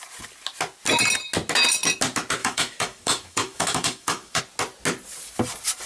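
Hard plastic motorcycle front mudguard, repaired with plastic welding and staples, being flexed and tapped by hand: a run of sharp, irregular knocks and clicks, several a second, from about half a second in until near the end.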